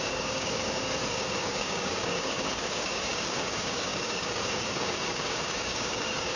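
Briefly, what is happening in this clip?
Belt-driven threshing machine running steadily as sheaves of grain are fed into it: a constant loud mechanical din with a steady whine through it.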